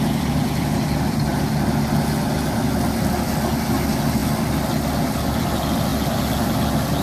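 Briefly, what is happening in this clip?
Belarus tractor's diesel engine running steadily, driving a PTO-powered wheat straw reaper that cuts stubble and blows chopped straw through its spout: a dense, even machine drone.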